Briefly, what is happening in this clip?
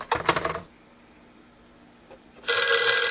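Western Electric 302 desk phone's mechanical twin-gong bell ringing for an incoming call.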